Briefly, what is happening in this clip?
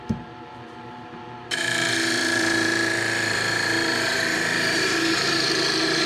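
Harbor Freight 10×18 benchtop mini wood lathe running with a steady motor hum.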